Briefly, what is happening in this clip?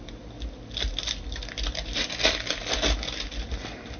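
Foil trading-card packs being torn open and crinkled by hand.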